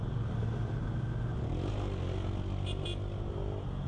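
Motorcycle engine running steadily while riding in traffic, with wind rushing on the helmet camera's microphone. About three seconds in, two short high chirps sound close together.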